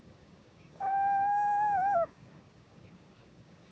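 Small owl giving one long whistled call about a second in, held on one pitch for just over a second and dipping at the end.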